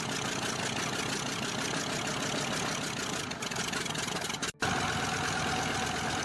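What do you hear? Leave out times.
Nakajima Sakae 14-cylinder radial engine of a Mitsubishi A6M Zero running steadily on the ground.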